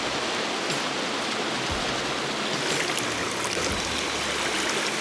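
Mountain stream rushing over rocks in shallow riffles: a steady, even rush of water. A few brief low bumps sound about two seconds apart.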